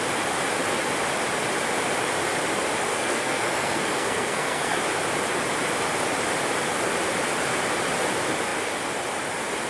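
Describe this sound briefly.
Burnt River rushing over rapids.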